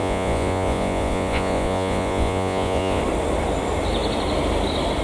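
Diesel shunting locomotive running with a steady, low rumble as it creeps toward the camera, with a few faint bird chirps.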